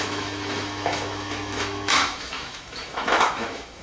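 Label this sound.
sharpening machine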